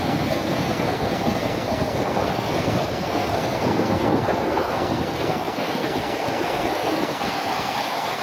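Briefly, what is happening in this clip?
Fast, shallow mountain stream rushing over rocks: a steady, unbroken noise of running water close by.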